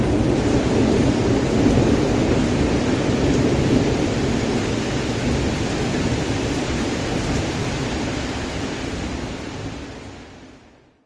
Sound effects > Natural elements and explosions
THUN-Samsung Galaxy Smartphone, CU Lightning, Strike, Booming Thunder Roll Nicholas Judy TDC
A lightning striking, then booming thunder roll. Heavy rain in background.